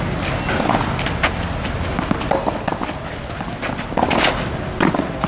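Tennis balls being struck by rackets and bouncing on the court: a scattered series of sharp knocks at an uneven pace, the loudest about a second in, around two and a half seconds in, and near four and a half seconds in.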